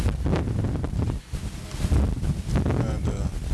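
Wind buffeting the microphone: a loud, gusty low rumble, with faint voices near the end.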